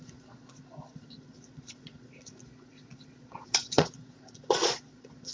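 Trading cards being handled on a table: faint scattered clicks and rustles, then a few sharper taps and a short scrape or slide about three and a half and four and a half seconds in, over a faint steady hum.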